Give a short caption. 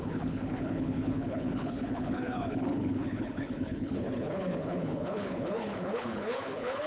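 Motorcycle engine revved up from idle.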